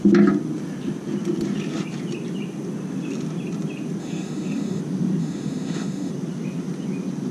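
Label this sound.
shock absorber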